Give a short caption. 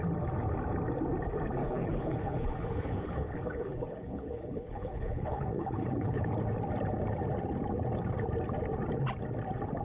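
Underwater noise heard through a diving camera's housing: a steady low rumble of moving water.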